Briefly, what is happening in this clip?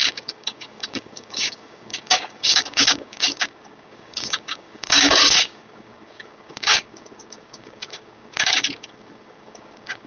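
Hand ratchet with a socket on a swivel clicking in short, irregular runs, with metal clinks from the tools, as the bolts of a Harley Dyna's rear engine mount are tightened.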